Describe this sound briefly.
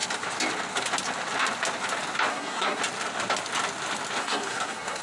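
Hailstorm: heavy rain hissing steadily on an asphalt road, with hailstones striking in many sharp, irregular clicks.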